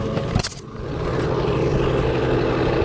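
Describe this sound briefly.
Pneumatic coil roofing nailer shooting nails into asphalt shingles, heard as scattered sharp shots, with shingles scraping as they are handled.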